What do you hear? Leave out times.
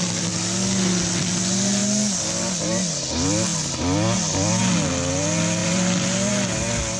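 Gas-powered string trimmer running under load.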